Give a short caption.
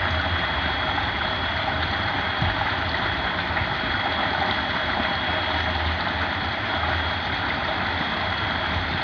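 Water pouring over a small concrete weir into a shallow stream pool, a steady rush of water with a low rumble underneath.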